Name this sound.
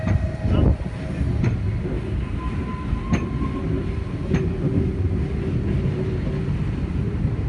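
train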